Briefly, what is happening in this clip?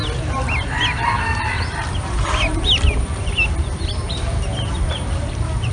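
Ducklings peeping: many short, high cheeps scattered throughout.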